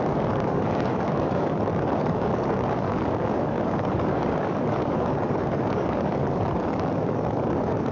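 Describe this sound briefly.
Wind buffeting the microphone: a loud, steady rumble of wind noise with nothing standing out above it.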